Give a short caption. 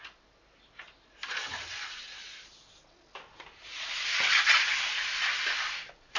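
Noodle drying trays being slid along and set down on drying racks.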